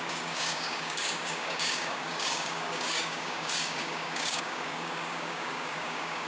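Chain hoist ratcheting in about eight short clicking bursts, a little over half a second apart, as it lowers a hanging concrete casting.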